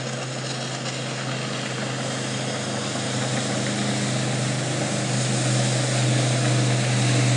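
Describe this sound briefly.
Aluminium jet sled (jet-drive river boat) running fast past the bank.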